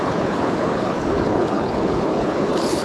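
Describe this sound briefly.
Steady rush of a small river flowing over shallow riffles.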